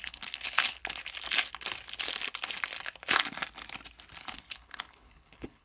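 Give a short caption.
Foil wrapper of an Upper Deck hockey card pack crinkling and tearing as it is worked open by hand.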